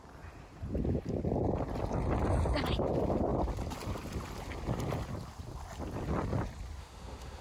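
Wind buffeting a phone microphone: a low, gusty rumble that swells about half a second in, is loudest for the next few seconds and then eases off.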